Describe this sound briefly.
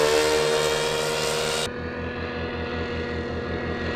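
Twin four-stroke glow engines of a large radio-controlled Cessna 337 Skymaster model (an OS 95 in front, a Magnum 91 behind) running in flight.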